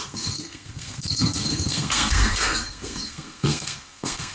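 Close-up shuffling, rustling and knocking as a person moves about, with a heavy low thump about two seconds in.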